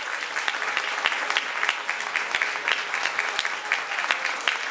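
A roomful of guests applauding, many hands clapping at once in a dense, steady patter.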